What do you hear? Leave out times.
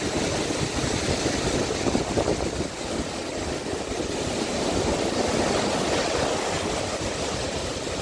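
Ocean surf breaking and foam washing up a sand beach: a steady rushing that swells and eases as the waves come in, with wind buffeting the microphone.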